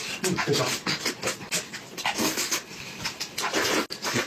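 Close-up chewing and lip-smacking of a person eating braised pork: an irregular run of short mouth sounds.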